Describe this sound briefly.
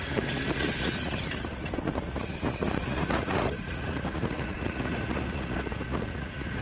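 Honda Hornet 900's inline-four engine running steadily.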